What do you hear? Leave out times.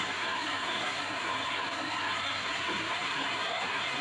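Band saw running steadily with a constant hum.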